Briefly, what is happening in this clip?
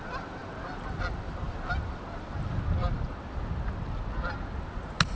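Flock of Canada geese honking: many short calls scattered through, over a low rumble.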